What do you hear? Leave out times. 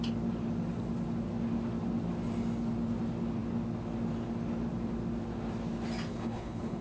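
A steady, low mechanical hum holding two pitches over a low rumble, with a few faint clicks.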